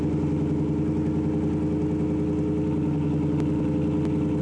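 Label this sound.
engine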